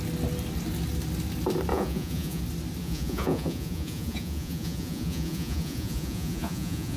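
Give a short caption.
Kobe beef sizzling on a hot steel teppan griddle over a steady low hum, with a few sharp clicks of metal spatulas and knife against the plate.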